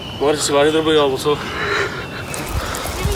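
A person's voice, faint and off-mic: one drawn-out vocal sound with a wavering pitch about half a second in, then a few quieter voice sounds and soft knocks.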